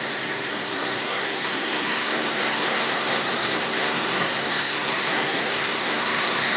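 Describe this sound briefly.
Pressure washer spray hitting air-conditioning condenser coil fins: a steady hiss of water spray that swells and eases as the wand moves.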